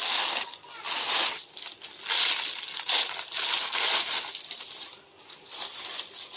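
Clear plastic garment packaging crinkling and rustling in uneven spurts as packed children's suits are handled and pulled from their bags, with the sharpest crackle about two and a half seconds in.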